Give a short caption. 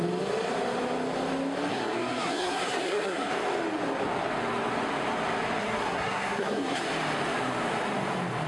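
BMW 545i's 4.4-litre V8 through a custom exhaust with an X-pipe and two Cherry Bomb glasspack mufflers, no resonators or stock muffler, heard in a road tunnel.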